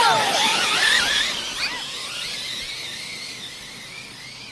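Several electric RC monster trucks setting off at full throttle across grass: a burst of motor whine and tyre hiss, loudest at the start and fading steadily as the trucks pull away, with a wavering whine that lingers.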